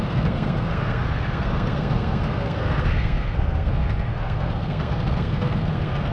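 Steady rush of wind over the microphone in paramotor flight: a low, buffeting rumble with a hiss above it.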